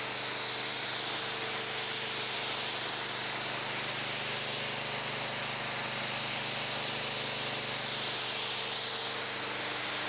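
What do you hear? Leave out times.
Pressure washer running steadily while its wand jets water over a foam-covered car to rinse the soap off: a motor hum under the hiss of the spray, coming on suddenly.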